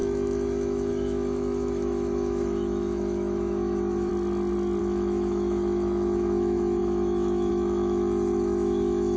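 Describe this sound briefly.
Caffè Birraio home espresso machine's vibratory pump humming steadily while it pulls an espresso shot under pressure.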